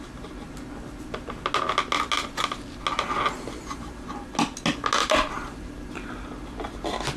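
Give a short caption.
Hard drive being worked free by hand from its plastic external enclosure, where rubber mounts hold it: scattered plastic clicks and scrapes.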